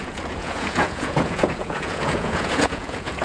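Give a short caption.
Renovation debris (old insulation, plaster bits and pipe) sliding out of a plastic tarp onto a rubble pile: a continuous crackle and rattle of many small knocks, with the tarp rustling.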